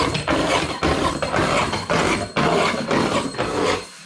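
A quick series of knocks and clattering impacts, two or three a second, stopping about four seconds in.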